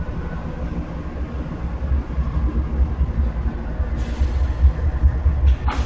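Freight train rolling past with a low, uneven rumble. A short hiss comes about four seconds in and a sharp click near six seconds in.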